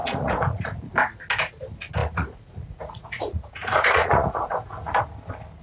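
Kittens scampering and wrestling on a rug: faint scattered light thumps and scuffles, loudest about three and a half seconds in.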